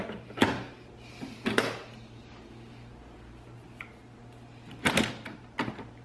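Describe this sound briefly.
Water poured from a gooseneck kettle into a Keurig coffee maker's reservoir, among sharp clunks and clicks of the kettle, its base and the reservoir lid being handled. A steady low hum runs underneath.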